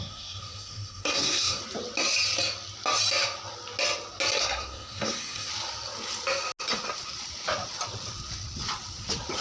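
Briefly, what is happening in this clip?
A metal spoon scraping boiled egg and potato pieces off a steel plate into a non-stick frying pan.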